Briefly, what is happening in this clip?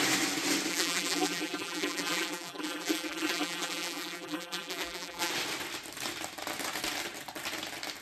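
ND2 bait boat's motor-driven bait spiral turning with a steady hum, while 8 mm pellets rattle and clatter against the hard plastic hopper as the auger feeds them out.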